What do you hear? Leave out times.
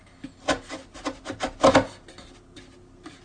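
3D-printed plastic bass-reflex port tube being pushed through the hole in an MDF subwoofer enclosure and seated in its flange.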